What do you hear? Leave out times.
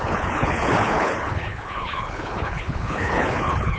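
Wind buffeting the microphone over a steady chatter of many short calls from a nesting colony of brown pelicans and cormorants.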